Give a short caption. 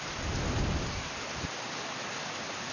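Heavy rain falling steadily.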